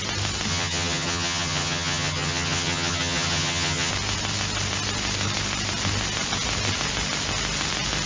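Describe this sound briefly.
Steady hiss with a low hum and faint scattered crackles: the background noise of an old film soundtrack.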